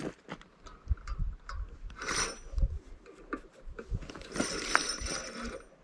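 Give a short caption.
A hooked largemouth bass splashing at the water's surface as it is fought and reeled in on a spinning rod. The splashes come in short, uneven bursts, mixed with knocks and clicks from the rod and reel.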